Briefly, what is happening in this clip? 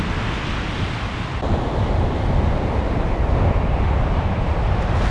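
Wind buffeting the microphone over the steady wash of ocean surf breaking on the beach.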